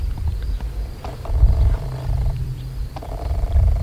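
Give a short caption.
Smith & Wesson M&P 15-22 pistol, a semi-automatic .22 LR with an 8-inch barrel, firing about a dozen single, deliberate shots at uneven spacing.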